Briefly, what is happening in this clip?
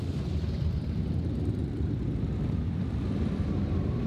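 A procession of motorcycles, cruisers and sport bikes, riding past one after another with a steady low engine rumble.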